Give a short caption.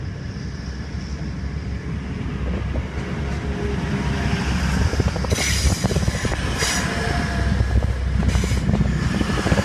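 Class 180 diesel multiple unit pulling out and running close past, its underfloor Cummins diesel engines giving a loud, steady rumble that swells with bursts of hiss as the cars go by. The sound falls away as the train draws off.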